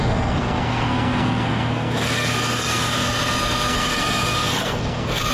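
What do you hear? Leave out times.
Battery-powered top-handle chainsaw.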